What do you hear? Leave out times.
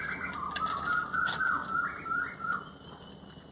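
A bird calling in the background.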